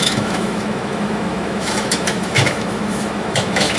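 Cables and plastic connectors being handled and pulled free inside an open metal desktop PC case, giving a few short sharp clicks and light rattles, the clearest in the second half, over a faint steady hum.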